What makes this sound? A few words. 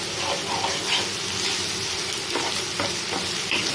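frying pan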